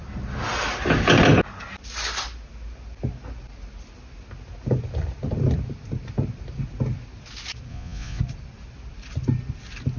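A spatula scrapes briefly under a pancake in a non-stick frying pan about a second in, the loudest sound. Then come soft scattered taps and knocks as blueberries are tipped from a plastic colander onto a ceramic plate, with light handling sounds near the end.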